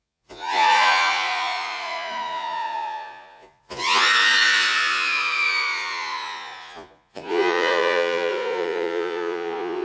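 Sampled string ensemble from ProjectSAM Symphobia's 'Ghostly Strings – Apparitions' patch playing three falling string glissandi one after another, each sliding steadily down in pitch and fading over about three seconds, with short gaps between them.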